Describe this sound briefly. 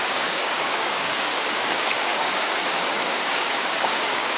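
Steady heavy rain: a dense, even hiss with no thunder.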